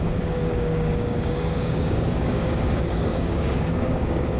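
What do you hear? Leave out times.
Radio-controlled Volvo excavator working: its electric drive motors give a steady whine whose pitch wavers slightly as the boom and bucket move.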